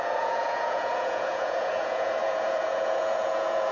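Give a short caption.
Gauge 1 model railway running.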